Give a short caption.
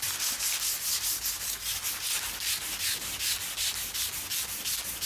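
Plastic-gloved hand rubbing wood stain into bare timber in quick back-and-forth strokes: a continuous hissing rub of glove on wood.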